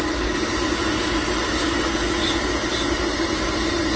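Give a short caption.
Symphonic CRT TV/VCR combo switching on: a brief crackle.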